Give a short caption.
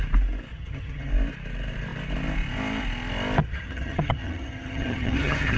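KTM dirt bike engine revving up and down in short bursts of throttle on a slow, rocky climb, with knocks and clatter from the bike rolling over rocks.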